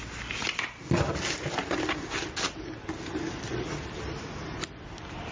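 Stiff paper and card packaging being handled: rustling, sliding and tapping of envelopes, a card folder and booklets, with a sharp knock about half a second in.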